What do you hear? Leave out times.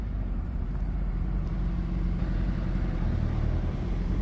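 Diesel engine of a semi truck idling with a steady low hum and a few light clicks.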